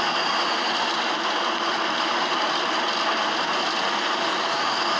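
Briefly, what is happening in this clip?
Optare Solo bus's engine and drivetrain heard from inside the saloon, a steady noisy running with rattling and faint whines that rise and fall in pitch. The engine is noisy from a fault.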